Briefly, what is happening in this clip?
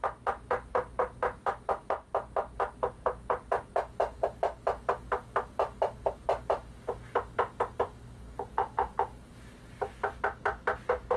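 Knuckles rapping rapidly on the bodies of two Sony PS-X555ES direct-drive turntables, a damping comparison.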